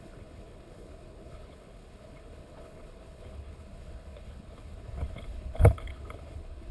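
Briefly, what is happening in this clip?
Underwater sound of a creek pool picked up by a submerged camera: a steady low rumble of moving water with scattered clicks and ticks.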